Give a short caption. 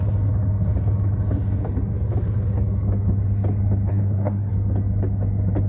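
Roll-off observatory roof in motion: an electric drive motor runs with a steady, low hum while the roof travels along its support beams, with frequent small clicks and knocks from the rolling gear. It runs smoothly over the newly levelled rear support.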